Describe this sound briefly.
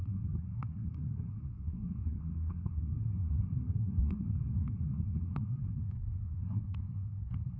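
Muffled underwater sound picked up by a camera held below the surface by a rock jetty: a dense low rumble of moving water with scattered sharp clicks.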